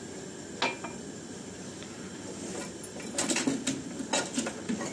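Metal utensils clinking and clattering against stainless steel cooking pans on a gas stove: a single clink about half a second in, a run of clatters from about four seconds, and a loud knock just before the end.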